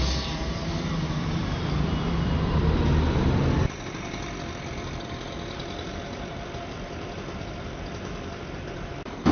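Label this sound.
bus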